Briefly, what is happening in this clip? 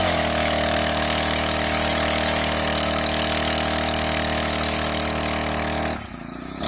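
Small backpack brush-cutter engine running steadily, driving a helical tiller attachment through a flexible shaft as it digs soil.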